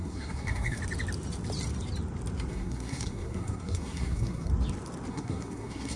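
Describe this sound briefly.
Small backyard birds at a seed feeder: wings fluttering, with scattered small clicks and a couple of short, high chirps.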